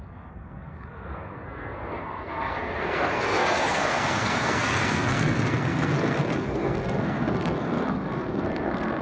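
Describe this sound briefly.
Jet engine noise from the USAF Thunderbirds' F-16 Fighting Falcons flying past in formation.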